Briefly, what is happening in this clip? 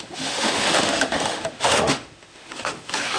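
Clear plastic shrink-wrap crinkling and tearing as it is pulled off a cardboard toy box.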